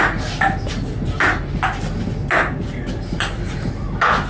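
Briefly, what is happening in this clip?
Table tennis rally.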